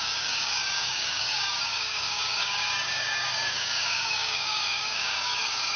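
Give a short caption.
Makita 40V HS009G 235 mm cordless circular saw ripping along a long board of 45 mm thick pine at full cutting depth, its motor whine wavering slowly in pitch as the load changes.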